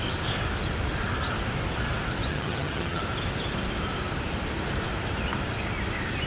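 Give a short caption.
Countryside ambience heard from a moving bike: a steady low wind rumble, with small birds singing quick high trills on and off.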